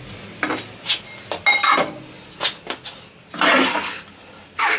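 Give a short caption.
Heavy steel parts, brake discs and a cast-iron cylinder head, clanking and clinking against a steel frame and workbench as they are lifted and set down.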